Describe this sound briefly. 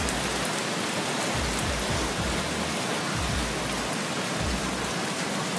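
Steady rain falling.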